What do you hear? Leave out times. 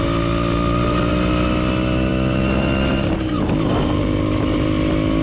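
HD3 cafe racer motorcycle engine under way.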